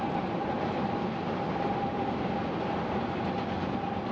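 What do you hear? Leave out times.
Freight cars rolling over a steel trestle bridge: a steady rumble and clatter of wheels on rail.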